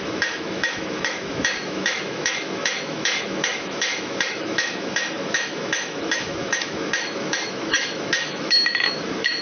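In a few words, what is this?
forging hammer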